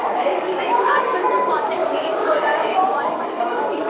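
Chatter of several people talking at once in a crowded indoor room, with no single clear voice.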